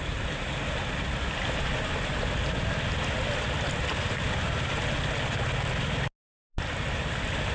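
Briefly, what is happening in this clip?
Steady rushing and gurgling of floodwater swirling in a waterlogged street.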